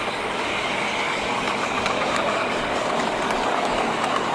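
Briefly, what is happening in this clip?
7¼-inch gauge miniature train running along its track.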